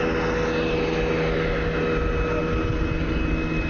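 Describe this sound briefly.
A motorboat's engine drones steadily on the river, several even tones over a low rumble.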